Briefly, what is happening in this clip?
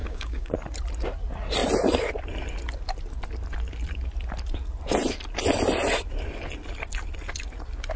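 Close-miked slurping and wet chewing of glass noodles in sauce, with several louder slurps and many small mouth clicks over a low steady hum.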